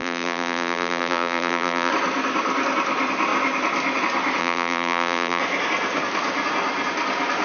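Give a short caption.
O scale model train cars rolling steadily on metal track: a continuous rattling clickety-clack of wheels over rail joints as a freight train passes close by, with passenger cars running on the level above.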